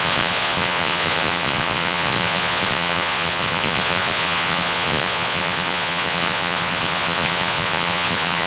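Heavy rain pouring down steadily, with scattered light ticks of individual drops.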